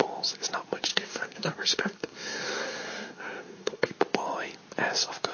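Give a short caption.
A man whispering, with many short sharp clicks between the words.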